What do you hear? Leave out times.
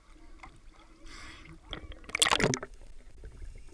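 Water sloshing and gurgling against a waterproof camera as it dips in and out of the sea, with irregular splashes and a low underwater rumble.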